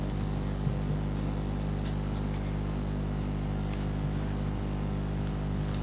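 Steady electrical hum and hiss of a quiet hall, with a few faint scattered ticks and rustles.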